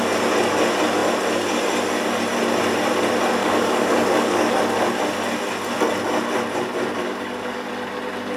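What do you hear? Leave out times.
Small benchtop metal lathe running with a steady motor hum while the turning tool cuts metal from a large nut held in the chuck, throwing off chips.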